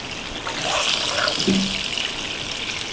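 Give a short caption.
Hot oil sizzling faintly and steadily in a frying pan after salmon fillets have been pan-fried.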